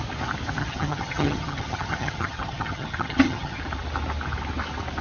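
Chicken vermicelli (sotanghon) soup boiling in a saucepan: a steady, dense bubbling and popping. One sharper click stands out a little past halfway.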